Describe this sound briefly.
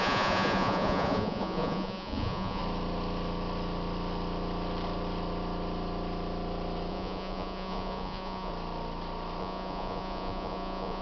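Sawdust-feeding machine running: a steady motor hum with several held tones over the hiss of sawdust pouring through its hopper chute.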